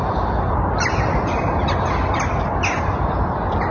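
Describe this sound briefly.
Crows cawing again and again, short sharp calls scattered throughout, over a steady outdoor background rush.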